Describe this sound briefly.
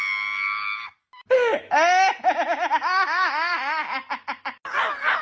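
A person's high-pitched laughter, recorded as a voice message: a held squeal.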